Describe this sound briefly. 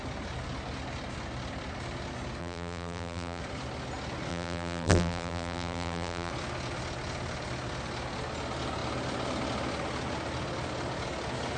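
Hino Ranger truck's diesel engine idling steadily.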